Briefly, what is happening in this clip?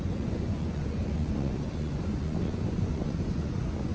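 Wind buffeting the microphone aboard a moving ferry, with the rush of water around the hull.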